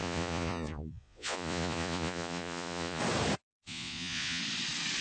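Fractal images and photographs played back as sound with Photosounder, each picture turned into a dense, loud hiss whose texture traces the image. The hiss sweeps down and back up about half a second in, stops dead for a moment a little past the middle, then returns as a different, brighter hiss.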